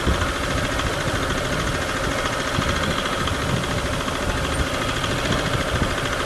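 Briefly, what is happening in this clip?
AJP PR7's single-cylinder engine running steadily as the motorcycle is ridden along a dirt track, with a few louder low knocks.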